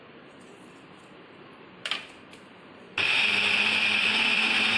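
Electric mixer grinder starting about three seconds in and running steadily, grinding soaked chana dal coarsely for vada batter. A sharp knock comes just before it, about two seconds in.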